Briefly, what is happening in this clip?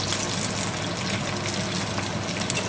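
Rice-paper spring rolls deep-frying in a wok of hot oil: a steady sizzle with fine crackling and a few sharper pops.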